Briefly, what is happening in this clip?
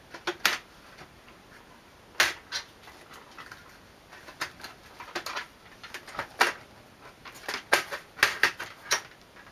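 Aluminium mounting-frame rails and plastic fittings of a window air conditioner being handled and slid together.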